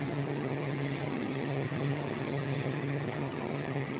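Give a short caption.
An EVB class 223 (Siemens ER20) diesel-electric locomotive passes close by.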